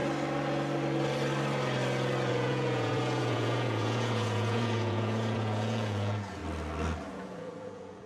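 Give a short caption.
Diesel engines of off-road trial trucks working hard: a steady engine drone for the first part.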